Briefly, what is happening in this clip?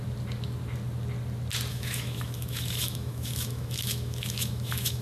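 Clear slime mixed with crushed orbeez (water beads) being squeezed and worked by hand, giving many small crackles and squishes.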